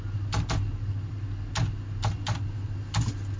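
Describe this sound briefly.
Keys pressed one at a time on a computer keyboard as a password is typed: about a dozen separate clicks at an uneven pace, the last one the loudest, over a steady low hum.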